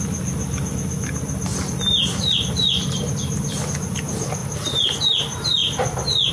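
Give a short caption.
A bird chirping in quick runs of three to five short notes that fall in pitch, several times over, above a steady high insect drone.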